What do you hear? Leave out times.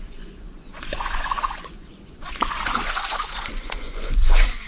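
Water splashing and sloshing in uneven surges, with a few sharp clicks.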